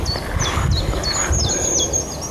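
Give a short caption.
Songbirds singing: many short high chirps and whistles throughout.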